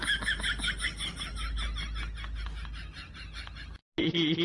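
Rapid, repeated high-pitched chirping calls from a bird or small animal, about five or six a second, slowly fading. About four seconds in they cut off abruptly, and a different, steady pitched sound starts.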